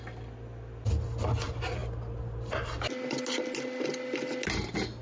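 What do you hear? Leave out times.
Chef's knife chopping on a wooden cutting board.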